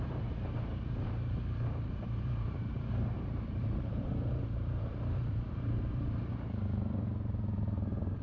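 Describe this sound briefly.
ATV engine running as the quad rides along a dirt trail, its note rising and falling a little with the throttle.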